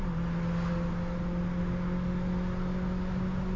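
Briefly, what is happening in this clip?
Renault Sandero RS's 2.0-litre four-cylinder engine droning steadily inside the cabin at cruise.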